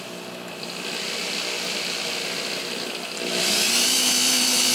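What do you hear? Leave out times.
Cordless drill with a twist bit boring a hole into a wall.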